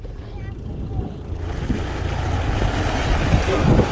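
A vehicle moving off and gathering speed on a dirt road while towing a board sled on a rope: a low engine hum and a rush of road noise that start about one and a half seconds in and keep building.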